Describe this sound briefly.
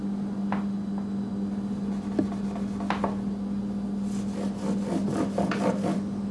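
Cloth rubbing and wiping over a solid-body electric guitar while it is cleaned.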